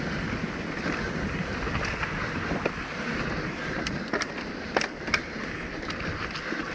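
Mountain bike rolling fast down a dirt trail: wind on the microphone and tyre noise on the dirt, with a few sharp clicks and rattles from the bike in the second half.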